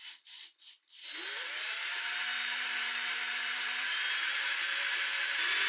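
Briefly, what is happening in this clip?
Electric drill with an 8 mm bit boring into teak laminated wood, drilling holes for wooden dowels: a few short trigger bursts.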